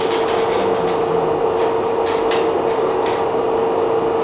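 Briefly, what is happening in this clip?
Scattered metal knocks and clicks, with a few short scrapes, from a manual screen-printing press as its screen frame is unclamped and lifted out. A steady hum sounds underneath throughout.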